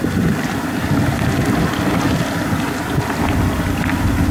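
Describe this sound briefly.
Wind noise on the microphone: a steady low rush, with a few faint clicks.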